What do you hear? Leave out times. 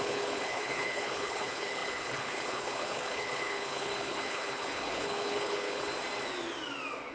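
Electric Asian Paints wall putty sanding machine with its dust-extraction vacuum.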